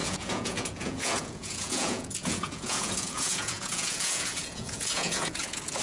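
Sheet-metal fluorescent light fixtures clattering and scraping as they are shifted and pulled apart by hand, with frequent irregular metallic clanks and clinks.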